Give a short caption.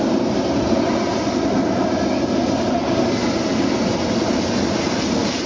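Hot air balloon's propane burner firing in one long, steady blast as the basket lifts off.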